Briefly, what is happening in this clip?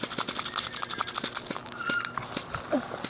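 Dry fallen leaves rustling and crunching close to the microphone as someone shifts about on the forest floor, in long irregular stretches of crackling with a couple of quieter gaps.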